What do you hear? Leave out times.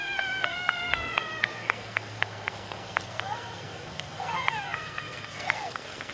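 A child's high-pitched drawn-out squeals.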